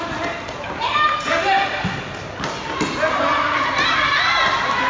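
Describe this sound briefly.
Futsal game in play: the ball thudding off players' feet and the hard court, with players calling out to each other.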